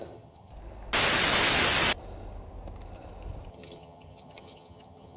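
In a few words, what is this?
static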